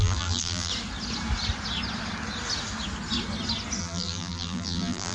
birds singing
deltasona, pajaros